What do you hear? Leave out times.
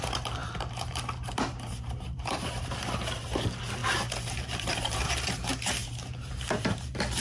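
Cardboard trading-card blaster box being opened by hand and its foil card packs handled and torn open, with crinkling and rustling and scattered clicks.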